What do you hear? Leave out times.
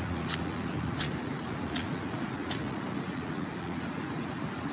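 A steady, high-pitched chorus of insects, the loudest sound throughout.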